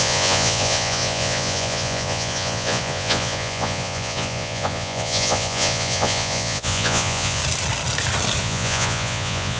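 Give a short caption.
Ketchup-based sweet and sour sauce sizzling loudly in a hot wok as a spatula stirs it.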